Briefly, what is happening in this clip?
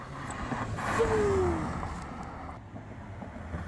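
Ford Everest SUV driving on the road.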